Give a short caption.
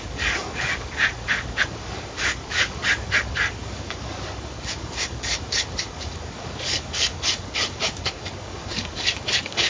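Gillette SuperSpeed double-edge safety razor scraping through lathered stubble on the third pass.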